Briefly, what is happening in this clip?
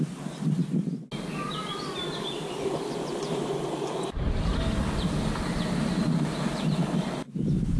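Outdoor ambience in short clips joined by abrupt cuts: gusts of wind buffeting the microphone.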